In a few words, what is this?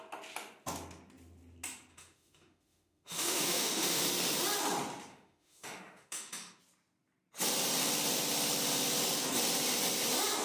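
power wrench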